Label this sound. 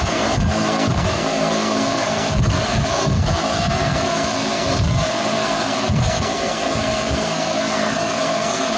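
machine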